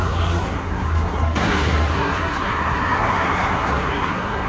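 Road traffic on a multi-lane road: a steady hiss of passing vehicles with a low rumble in the first two seconds, the hiss growing suddenly louder about one and a half seconds in.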